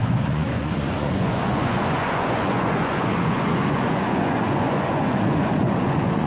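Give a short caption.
Gunfire and explosions in short, abruptly cut bursts.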